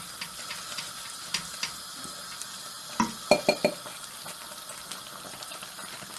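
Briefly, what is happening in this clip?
Choux pastry dough being stirred in a pot on the stove: a utensil scraping and knocking against the pot.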